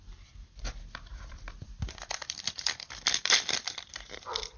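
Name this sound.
booster pack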